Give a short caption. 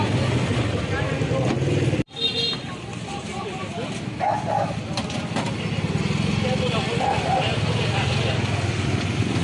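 Motorcycle engine revving up and back down close by over street noise and background voices.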